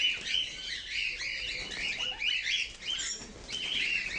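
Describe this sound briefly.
Many parrots and parakeets in an aviary squawking and chattering at once: a dense, continuous chorus of short, high-pitched calls overlapping one another.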